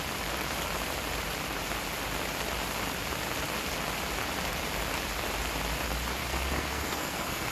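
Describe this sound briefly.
Steady rain falling on wet paving and plants.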